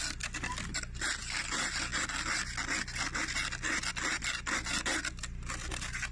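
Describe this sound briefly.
Snow brush and scraper scraping snow and ice off a car in quick, repeated strokes.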